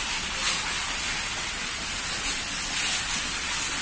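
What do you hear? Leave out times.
Blackboard duster wiping chalk off a chalkboard in a series of uneven back-and-forth strokes, a steady rubbing hiss.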